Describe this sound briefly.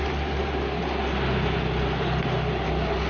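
Palm-sugar syrup boiling hard in a stainless steel pot on a gas stove, a steady bubbling rumble as grated coconut is poured in, with a few light clicks.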